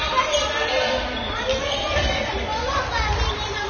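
A handball bouncing on a sports-hall floor as it is dribbled, with voices calling out, all echoing in the large hall.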